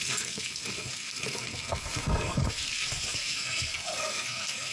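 Broken lake ice and icy water: a steady crackling hiss of loose ice and slush, with a few sharp knocks and cracks of ice pieces just before and after halfway, the last the loudest.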